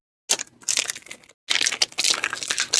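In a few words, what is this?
trading cards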